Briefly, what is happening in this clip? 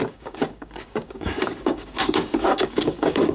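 Plastic casing of a Hoover Compact Deluxe cylinder vacuum being handled and pressed back into place: a run of irregular sharp clicks, knocks and rubbing as the grille cover is angled to hook under a lip.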